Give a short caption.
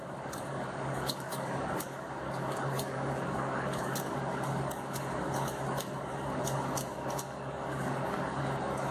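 Small irregular clicks of an eggshell being tapped and chipped open at the top with a small metal tool, a raw egg opened so its shell stays whole. The clicks sit over a steady hiss and a low hum.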